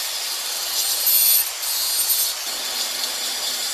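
Bench grinder wire wheel brushing small sandblasted steel parts, buffing the matte rust-free metal to a shine before zinc plating. A steady scratchy hiss, louder for about a second and a half starting about a second in.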